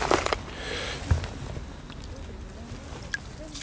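Handling of a wet landing net and a freshly caught chub at the water's edge: rustling and sloshing of the mesh with water splashing and dripping, a few clicks early on and a single knock about a second in, then quieter handling.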